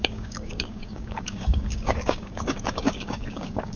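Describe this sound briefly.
Close-up eating sounds: chewing and lip smacks, and wet squishing as rice is mixed with dal by hand on the plate, a dense run of small clicks and smacks over a steady low hum.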